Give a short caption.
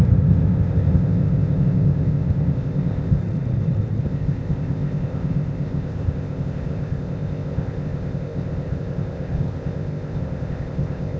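Airbus A320 jet engines and rushing air heard from inside the cabin during the climb after takeoff: a steady low roar with a faint steady hum above it.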